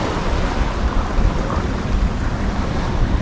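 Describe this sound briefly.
Steady wash of ocean surf breaking against jetty rocks, with wind rumbling on the microphone.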